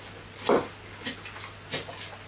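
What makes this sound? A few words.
fork and bowl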